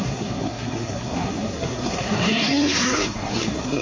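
Sound-designed Protoceratops call: one short, pitched squeal about two and a half seconds in, over a low steady rumble, as two of them shove head to head with their frills.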